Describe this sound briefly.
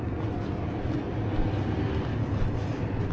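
A car passes on the road.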